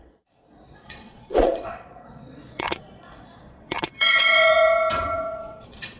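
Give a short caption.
Metal clinks and knocks from a chrome kitchen tap and its wall fitting being handled.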